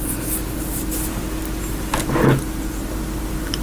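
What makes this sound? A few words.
room tone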